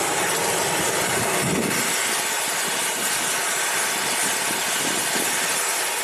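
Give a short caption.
Oxygen-propane preheating torch burning steadily into a thermite-weld mould on a railroad rail, a constant rushing hiss of the flame. It is the preheat stage that brings the rail ends up to heat before the thermite pour.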